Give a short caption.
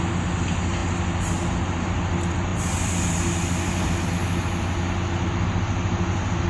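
Steady low hum from trains standing at a railway platform.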